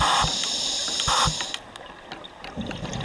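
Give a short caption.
Scuba regulator breathing heard underwater.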